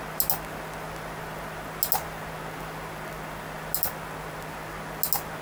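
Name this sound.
computer mouse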